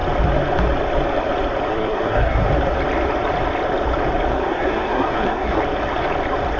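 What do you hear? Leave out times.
Steady underwater rush of river current, heard through a submerged camera housing, with an uneven low rumble and a faint steady hum.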